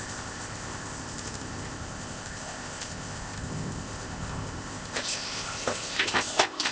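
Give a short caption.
Batter sizzling steadily in hot cast-iron fish-shaped bread (bungeoppang) molds.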